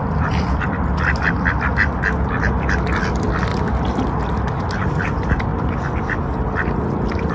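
Swan feeding on seeds, its bill making a quick run of short clicks, then scattered single ones, over a low steady rumble.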